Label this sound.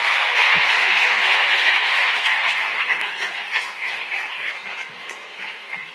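crowd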